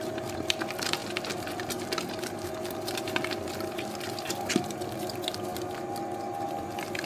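Spiral dough mixer running steadily, its motor humming while the hook kneads a soft, wet dough, with irregular slaps and clicks of the dough against the steel bowl.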